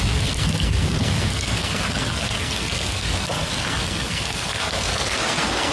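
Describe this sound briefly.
Heavy rain falling in a wilderness thunderstorm recording, played from a nature-sound cassette.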